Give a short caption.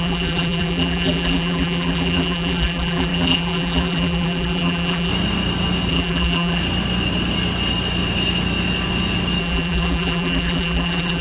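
Vision Wide bridge-type CNC milling machine deep-hole drilling with an 8 mm drill and coolant: a steady high-pitched squeal from the cut that drifts slightly lower in pitch, over a low steady hum.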